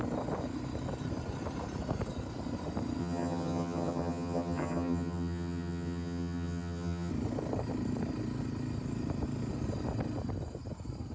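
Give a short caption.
Honda four-wheel-drive ATV's engine running steadily while riding over snow, with irregular surges of noise on top.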